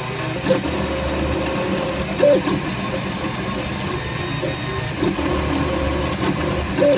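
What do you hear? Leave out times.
Flashforge Dreamer 3D printer printing. Its stepper motors whir as the nozzle moves, over a steady hum. Three short, louder pitched chirps come as the head changes moves.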